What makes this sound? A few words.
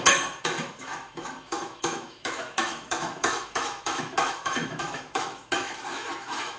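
spoon and saucepan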